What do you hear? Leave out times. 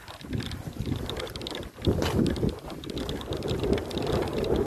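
Footsteps on grass and clothing rubbing against a body-worn phone microphone while walking: an uneven run of soft, low knocks and brushing.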